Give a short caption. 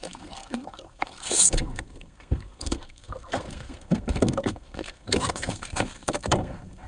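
A small cobia splashing at the water's surface beside a kayak as it is brought in by hand, with irregular knocks and rustles of handling on the kayak hull.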